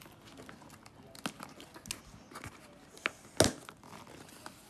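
Scissors slitting packing tape on a cardboard shipping box, then the cardboard flaps being pulled open, with scattered crinkles and clicks. The loudest is a sharp click or knock about three and a half seconds in.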